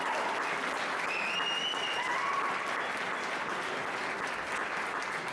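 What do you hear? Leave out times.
Audience applauding.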